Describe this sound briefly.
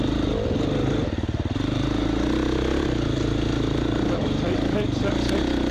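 Husqvarna dirt bike engine running close and loud, its revs rising and falling as the throttle works along a tight trail, with occasional knocks and rattles from the bike over rough ground.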